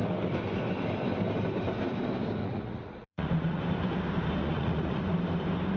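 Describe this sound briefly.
Blackpool electric trams running along the street track: a steady rumble of wheels on rail with a low motor hum.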